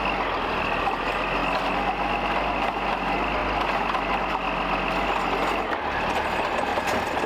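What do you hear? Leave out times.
Peterbilt 320 garbage truck with a Heil Rapid Rail automated side-loader.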